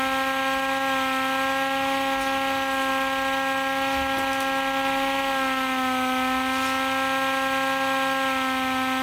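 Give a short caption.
Small red 12-volt motor siren sounding a steady wail.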